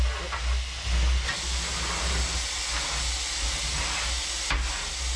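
Steady hiss of steam from an 18-ton vertical-boilered shunting locomotive in steam, growing louder about a second in, with a couple of sharp knocks from a fire rake working in the ash pan.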